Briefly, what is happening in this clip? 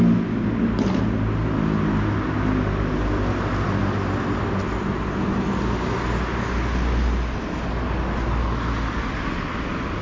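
Road traffic on a busy avenue.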